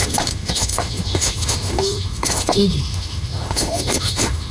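Irregular sharp taps and knocks of hand food preparation, with a couple of short animal calls about two to three seconds in.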